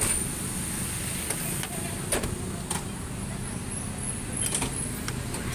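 Diesel coach engine idling steadily, with several sharp clicks and knocks over it.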